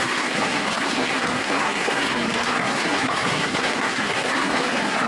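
Small hailstones mixed with rain pelting an asphalt driveway: a loud, dense hiss of rain with a steady scatter of sharp clicking impacts.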